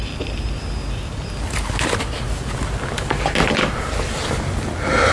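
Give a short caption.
A few sharp clicks and knocks, like small objects being handled or set down.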